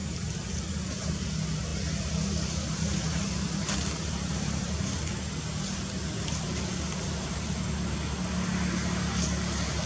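Steady outdoor background noise: a low rumble under an even hiss, with a few faint clicks.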